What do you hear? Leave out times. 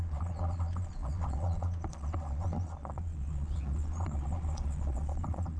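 A steady low rumble, with light clicks and rustles of hands twisting electrical wires together in a wire connector, and a few faint bird chirps now and then.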